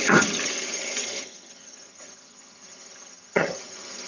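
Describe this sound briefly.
Chopped onions sizzling in hot oil in a metal pan as a wooden spoon stirs them, the spoon knocking against the pan about a dozen times.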